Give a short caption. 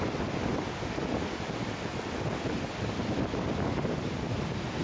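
Wind blowing on the microphone over the steady wash of surf breaking on a shallow sandy beach.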